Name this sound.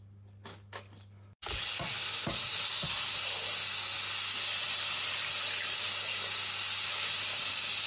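kitchen tap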